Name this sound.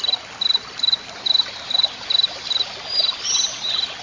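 cricket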